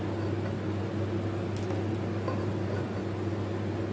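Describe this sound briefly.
Hand-held immersion blender motor running steadily with a low hum as it purées thick chicken haleem in a pot, with a few faint clicks.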